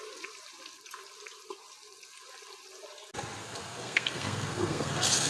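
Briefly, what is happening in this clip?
Sliced onions and ginger-garlic paste frying in hot oil in a pressure cooker pot, sizzling as they are stirred with a wooden spoon.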